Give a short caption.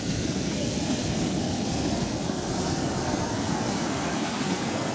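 Ocean surf breaking and washing in, a steady rushing noise. Its hiss changes suddenly in tone several times.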